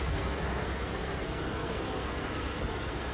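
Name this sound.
diesel engine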